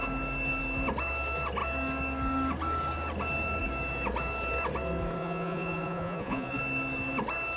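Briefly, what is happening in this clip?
Nema17 stepper motors of a small CoreXY CNC mill driving its GT2 toothed belts through a test program.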